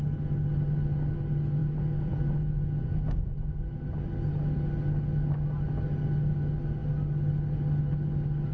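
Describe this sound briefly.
Jet airliner's engines running at a steady setting, heard inside the cabin: a constant low hum with several held tones over an even rush of noise.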